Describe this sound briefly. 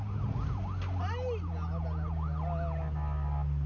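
Honda car engine with a new aftermarket muffler accelerating.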